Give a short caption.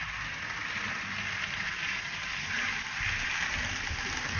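Model diesel multiple unit running along the layout.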